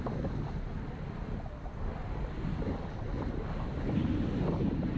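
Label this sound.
wind noise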